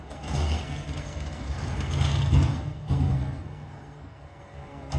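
Peterbilt 520 garbage truck with a McNeilus ZR side-loader body, its engine running with a deep low rumble that swells and eases, loudest about two and a half seconds in.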